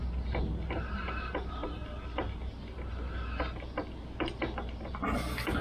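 Light, irregular clicks and taps of metal parts being handled at a Lambretta scooter engine's stator plate and magneto housing, with a quicker run of clicks near the end, over a steady low hum.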